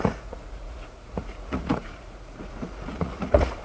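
Scattered light knocks and clicks over a low, steady vehicle-cabin rumble, growing louder and more frequent near the end.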